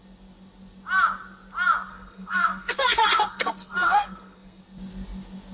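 A crow cawing, a quick series of about six harsh caws, each rising and falling in pitch and crowded together in the middle.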